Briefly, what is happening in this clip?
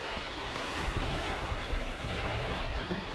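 Wind blowing across the microphone over small waves washing onto the shore: a steady rush.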